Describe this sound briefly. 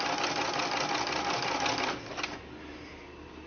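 Janome Memory Craft 5200 sewing machine with a walking foot fitted, stitching fast through fabric.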